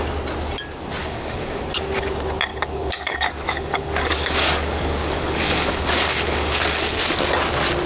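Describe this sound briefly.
Small metal hand tools clinking as they are set down on a canvas tool roll on a wooden plank: several sharp clicks, one ringing briefly.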